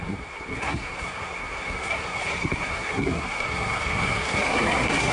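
DD13 diesel-hydraulic locomotive running past close by, its engine growing steadily louder as it approaches, with a steady high whine and a couple of sharp knocks.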